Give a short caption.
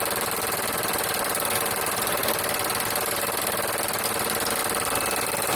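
Elmo Sound Hi-Vision SC-18M Super 8 projector running film, a steady mechanical whir and clatter from its motor, fan and film transport, working again on newly replaced belts.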